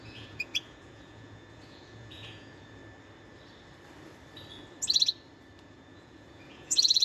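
European goldfinch singing: a few faint high chirps, then a short sharp call about five seconds in and a fast, rattling trill near the end.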